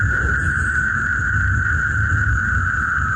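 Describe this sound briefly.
Dense, unbroken chorus of calling frogs held at one steady high pitch, with a low steady rumble underneath.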